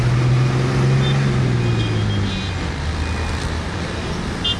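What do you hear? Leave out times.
Road traffic passing: vehicle engines running.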